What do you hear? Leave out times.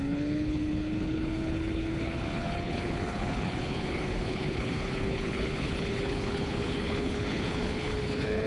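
BMW S1000RR inline-four engine pulling hard in a single gear, its note climbing slowly and steadily without a gear change, while the bike is held up on its rear wheel in a wheelie. Heavy wind rush over the camera mic lies under the engine.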